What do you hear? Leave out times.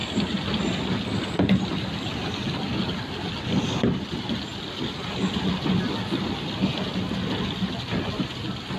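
Steady churning water and hum of a small pleasure boat moving across a pond, with a few faint knocks and distant voices.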